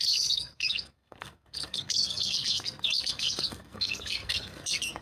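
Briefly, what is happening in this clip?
A crowd of young caged lovebirds chirping and chattering: many short, high-pitched calls overlapping in busy flurries that swell and ease off.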